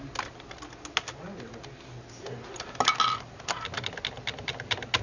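Typing on a computer keyboard: irregular keystroke clicks, coming faster in the second half.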